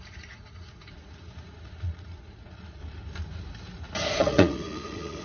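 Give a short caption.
An egg frying in a nonstick frying pan, sizzling quietly.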